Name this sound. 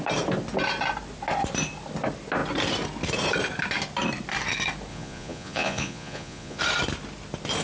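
dishes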